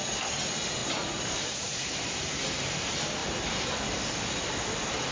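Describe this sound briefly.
LMS Black Five 4-6-0 steam locomotive rolling slowly into the platform close by, a steady rumble of its wheels and escaping steam.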